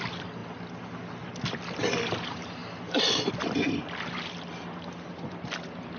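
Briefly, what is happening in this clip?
Oars working a rowboat through lake water.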